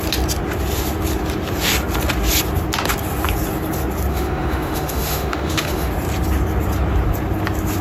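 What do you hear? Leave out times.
Laces being pulled through the eyelets of a Norda 001 trail running shoe and tied: scattered soft rustles and light ticks of lace and mesh upper being handled, over a faint low hum.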